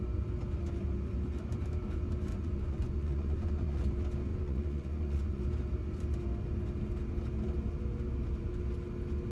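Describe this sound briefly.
Prinoth Bison snowcat's diesel engine running steadily as the machine drives and grooms, heard from inside the cab.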